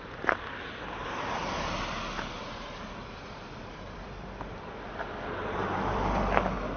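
Tyre hiss from cars passing on a wet, slushy street, swelling twice, the second time with a low rumble. On top of it are sharp, scattered crunches of footsteps on melting snow, the loudest just under half a second in.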